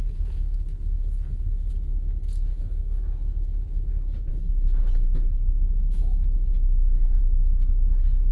Zhongshan 3rd Rd., Puli Township - Inside the bus
Inside the bus